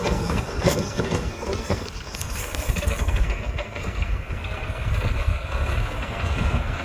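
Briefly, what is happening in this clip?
Heavy diesel engines running: an Ashok Leyland tipper lorry and a JCB 3DX backhoe loader working on a muddy dirt site, as a steady low rumble.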